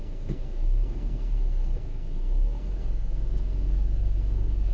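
A stopped car's engine idling, heard from inside the cabin as a steady low rumble.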